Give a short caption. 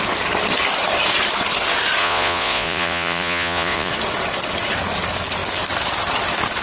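Sauce sizzling and bubbling in a hot wok as it is stirred with a spatula, with a few sharp scrapes and knocks of the spatula.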